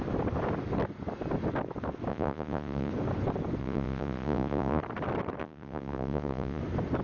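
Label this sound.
wind noise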